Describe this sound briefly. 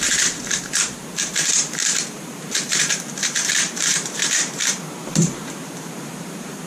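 Thunderclap v3 M magnetic 3x3 speedcube being turned in quick runs of fast, sharp clicking with brief pauses.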